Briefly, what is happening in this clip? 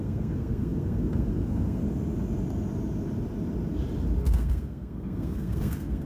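Cabin noise of a Boeing 737 jetliner landing. The engine and airflow noise runs steady on approach.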